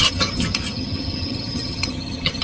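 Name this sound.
cricket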